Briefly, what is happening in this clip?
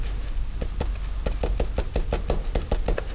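Pen drawing on paper pinned to a wall board.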